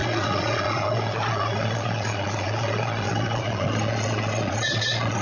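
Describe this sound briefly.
Diesel engines of a JCB backhoe loader and a farm tractor running steadily.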